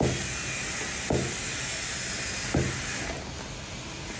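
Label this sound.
knife chopping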